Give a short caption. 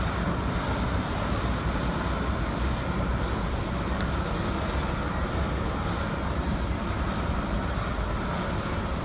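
Steady street traffic noise, a continuous low rumble.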